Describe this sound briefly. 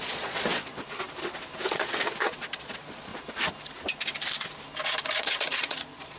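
Hand tools and metal parts being worked on an engine's bottom end: scattered metallic clicks, knocks and scraping, with two bursts of rapid ticking.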